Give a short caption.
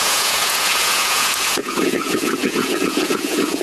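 Liquid hitting a very hot wok: a loud, steady sizzling hiss as it flashes to steam.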